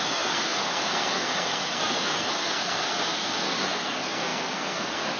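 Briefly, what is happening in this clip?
Waterfall.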